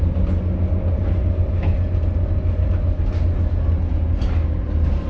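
Volvo B7TL double-decker bus, Plaxton President body, heard from inside the saloon while under way: its seven-litre six-cylinder diesel gives a deep, steady rumble with a faint steady whine over it. A few light rattles from the body come through now and then.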